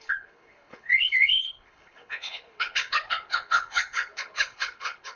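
African grey parrot vocalising: a short call, then a pair of loud whistled notes that slide up and down, then a fast string of short chattering calls, about six a second.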